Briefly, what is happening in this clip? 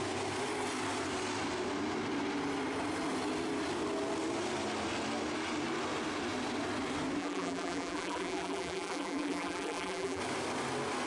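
Dirt-track Pro Stock race cars' V8 engines running around the track together, a loud continuous roar whose pitch wavers up and down as the cars accelerate and lift through the turns.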